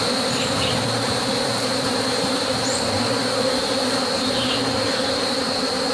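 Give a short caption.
A mass of honeybees buzzing in a steady drone as they are shaken from a sack into a smoked log hive to merge colonies.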